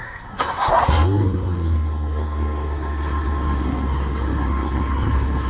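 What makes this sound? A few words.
car engine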